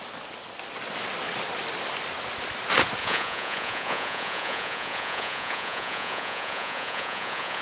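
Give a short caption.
A packed mass of hybrid magur catfish splashing and churning the pond surface as they feed on floating pellets: a steady, rain-like hiss of water.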